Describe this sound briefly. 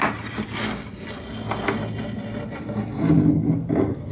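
Irregular clicks, knocks and scraping as a CRT TV's main circuit board is handled and turned over by hand.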